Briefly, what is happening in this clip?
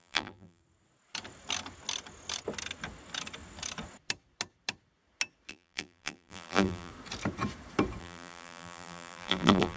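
Hand tools clicking and clanking on a rusted wheel hub and brake parts, in short separate knocks.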